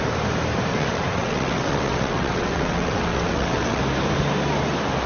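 Steady rush of wind and ocean surf, with a low steady hum of the towing car's engine underneath that drops away near the end.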